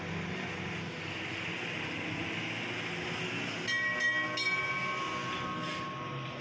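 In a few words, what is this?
traffic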